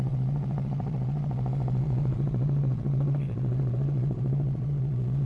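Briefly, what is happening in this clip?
Helicopter rotor and engine noise heard from inside the cabin: a loud, steady drone with a strong low hum, as the helicopter comes in low and slow to land.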